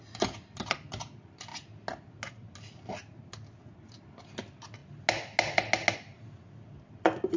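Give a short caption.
A plastic spatula scraping and tapping inside the clear plastic bowl of an electric food chopper, pushing minced garlic down from the sides: a run of light clicks and scrapes.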